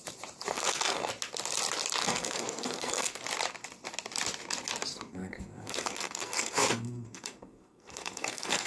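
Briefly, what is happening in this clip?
Plastic cookie packaging being crinkled and handled in irregular bursts.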